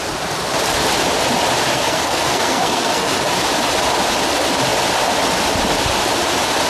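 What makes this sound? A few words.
stream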